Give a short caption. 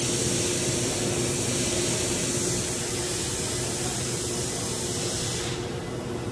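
Northwood 255-FAMT CNC router running.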